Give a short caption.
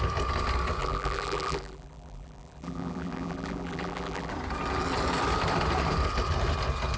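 Lego Powered Up train motors whirring and plastic wheels running along the track as the two trains start, stop and reverse. The whirr swells and fades in stretches.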